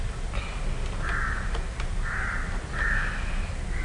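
A bird giving three short, harsh calls, faint behind a steady low hum on the line.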